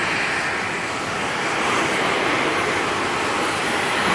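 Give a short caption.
Jet airliner engines heard across the airfield.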